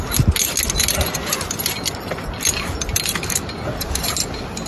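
Metal climbing gear (carabiners and protection racked on a harness) jingling and clinking at irregular moments as a climber moves.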